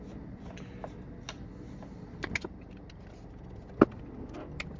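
Scattered small metal clicks and taps of hand work on a brake master cylinder: a screwdriver backing out the reservoir screws, then the cylinder handled out of a bench vise. A couple of sharper clinks come about two and a half seconds in, and the loudest single knock about four seconds in.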